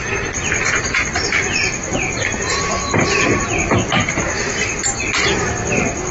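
Sharp clicks and taps of metal and plastic parts as a brush cutter's handlebar is worked onto its shaft clamp by hand, with small birds chirping repeatedly and a steady high insect trill in the background.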